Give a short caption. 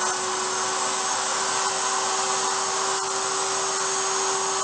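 Table-mounted router running at a steady whine while a board is pushed over the bit to cut a dado.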